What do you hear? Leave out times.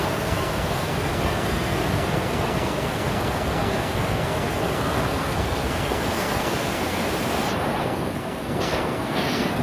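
Hailstorm: hail and rain pelting down in a loud, steady wash of noise.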